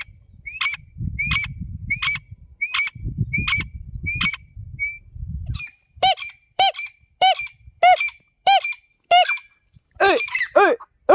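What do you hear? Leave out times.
Female grey francolin (teetar) calling.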